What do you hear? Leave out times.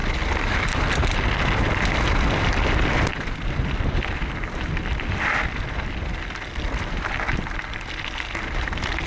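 Mountain bike rolling fast down a loose gravel track: tyres crunching and the bike rattling, with wind rumbling on the microphone and a few sharp knocks over bumps.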